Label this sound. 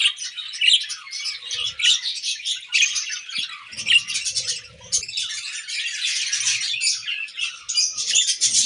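budgerigar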